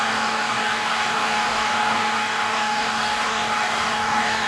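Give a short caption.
Steady machine hum with a few constant tones over a hiss, unchanging throughout.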